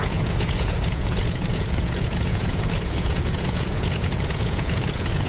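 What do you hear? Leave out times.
Large radial piston engines of taxiing warbirds, a Grumman F7F Tigercat among them, running with a heavy, steady drone and propeller noise.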